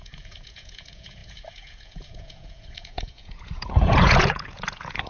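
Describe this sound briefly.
Underwater sound heard through an action camera's housing: a muffled low rumble.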